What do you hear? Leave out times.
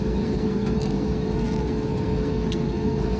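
Cabin noise inside an Airbus A321neo on the ground with its engines at idle before the takeoff roll.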